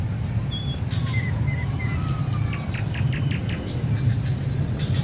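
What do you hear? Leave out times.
Small birds chirping in short high notes.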